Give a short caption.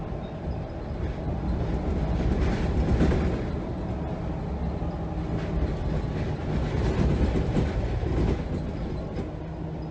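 Scania L94UB bus's rear-mounted diesel engine running under way, heard from inside the saloon as a steady drone with rattling of the body and fittings.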